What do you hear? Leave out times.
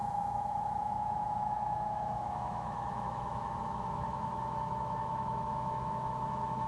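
Krantz 120 cm extractor running on a test run: a steady machine whine over a light hiss.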